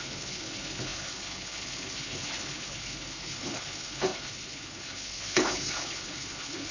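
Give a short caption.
Mushroom pieces being stirred through a thick masala in a non-stick frying pan with a spatula: a faint steady sizzle, broken now and then by irregular scrapes and taps of the spatula against the pan.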